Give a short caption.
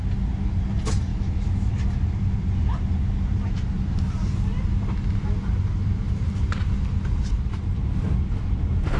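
Steady low rumble of an airliner cabin in flight, with a few short clicks and rustles of small items being handled.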